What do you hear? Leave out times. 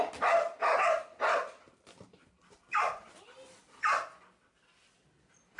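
A dog barking over and over in quick bursts.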